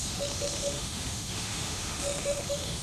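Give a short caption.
Eurasian hoopoe calling its low "oop-oop-oop".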